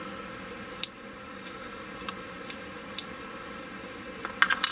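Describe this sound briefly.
Light scattered clicks and taps of small plastic model parts being handled and set down on a cutting mat.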